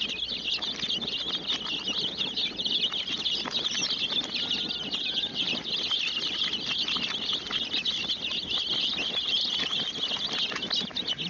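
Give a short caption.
A large flock of baby chicks peeping continuously, many high cheeps overlapping into a steady chorus.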